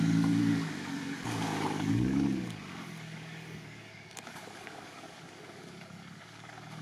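Jeep Wrangler Rubicon engine pulling away through mud with its differential lockers engaged. The revs rise and fall once about one and a half seconds in, then the engine fades as the Jeep moves off.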